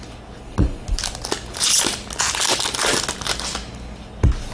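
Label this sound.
card pack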